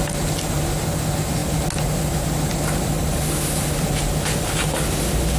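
A few light, sharp clicks of a thin plastic spatula against glass while honey is scooped from a jar into a beaker, the clearest about two seconds in, over a low steady hum of room tone.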